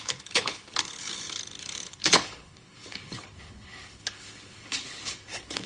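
Irregular clicks and clacks of an old typewriter's mechanism being fiddled with by hand, the loudest about two seconds in.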